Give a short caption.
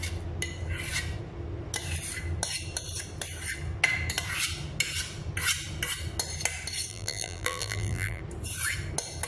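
A metal spoon scraping and clinking against a stainless-steel saucepan, scooping out thick cooked dates.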